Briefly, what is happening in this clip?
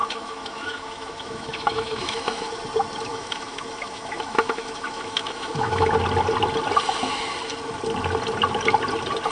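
Underwater sound of scuba divers breathing through regulators, with exhaled bubbles rising in two soft swells, plus scattered small clicks over a steady faint hum.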